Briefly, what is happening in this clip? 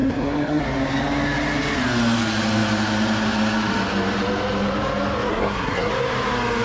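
Yamaha YZF-R1 superbike's inline-four engine running on its paddock stands, held at raised revs, its pitch drifting slowly up and down.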